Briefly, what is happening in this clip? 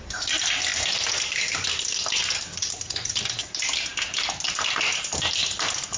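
Gram-flour-battered potato slices deep-frying in hot oil in a karahi: steady sizzling with dense, irregular crackling and popping.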